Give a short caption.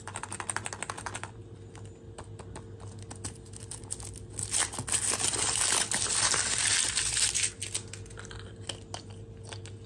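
Quick runs of clicks and taps from hands handling foil-wrapped candy. Later, the foil wrapper of a chocolate egg crinkles and tears as it is peeled off.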